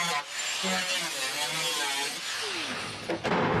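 Angle grinder with a cut-off wheel cutting through rusted sheet steel of a car's rear fender, its whine wavering in pitch under load, then winding down. A sudden loud knock comes near the end.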